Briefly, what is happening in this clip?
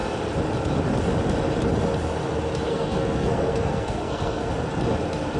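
Motorcycle running steadily at road speed, heard from the rider's own bike, with a continuous rough rumble from the tyres on a block-paved road and wind noise on the microphone.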